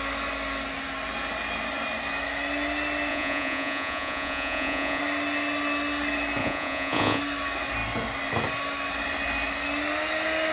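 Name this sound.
hand mixer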